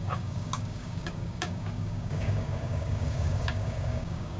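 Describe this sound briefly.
Kitchen machinery running with a steady low hum, with many scattered sharp clicks and knocks of utensils as fish cakes are being made.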